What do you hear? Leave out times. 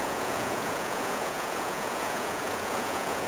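Steady rush of whitewater pouring through a creek rapid's chute.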